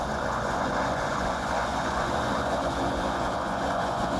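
A small propeller plane's engine running steadily as the plane arrives, a continuous drone with a steady pitch.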